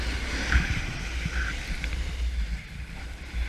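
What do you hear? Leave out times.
Snowboard sliding and carving over groomed snow, a steady scraping hiss, with wind buffeting the camera microphone as a low rumble.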